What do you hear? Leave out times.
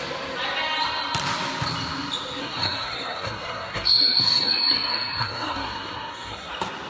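Indoor volleyball rally on a gym court: players calling out and talking, and sharp slaps and thuds of the ball being hit and landing, repeated throughout. Short high squeaks, about four of them, likely sneakers skidding on the floor.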